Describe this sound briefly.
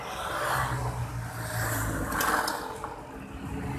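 Road traffic at a junction: motorbike engines idling close by while cars and motorbikes pass across in front, the sound swelling and fading several times.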